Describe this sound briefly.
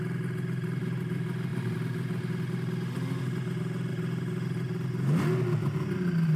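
Snowmobile engines idling steadily.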